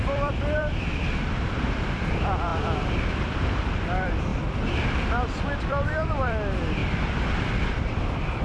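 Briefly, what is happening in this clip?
Steady wind rushing over the camera's microphone during a descent under a tandem parachute canopy, with gliding voice-like pitches showing through it now and then.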